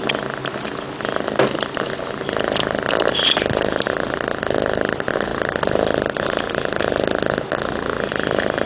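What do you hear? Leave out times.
A domestic cat purring steadily close to the microphone: a fast, continuous rumble that swells and eases in slow cycles with its breathing, with a few faint clicks.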